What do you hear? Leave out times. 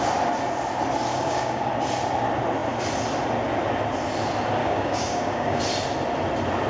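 SMRT C151 metro train running through a tunnel, heard from inside the carriage: a steady rumble of wheels and motors with a whine that slowly falls in pitch as the train slows.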